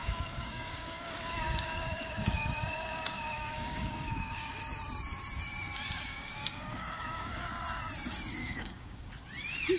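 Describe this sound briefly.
Children's battery-powered ride-on toy motorbike running, its small electric motor and gearbox giving a steady whine, with low rumble from the plastic wheels on the paving tiles.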